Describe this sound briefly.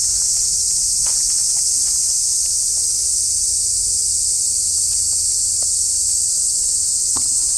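A chorus of cicadas shrilling steadily in summer heat, a dense, even, high-pitched drone that never pauses.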